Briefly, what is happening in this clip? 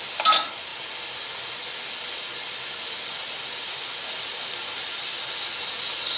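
Mutton and tomatoes sizzling steadily in hot oil in an aluminium pot as they are bhuna-fried.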